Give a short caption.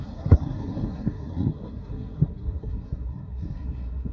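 Diesel heavy equipment running, with scattered knocks and wind on the microphone.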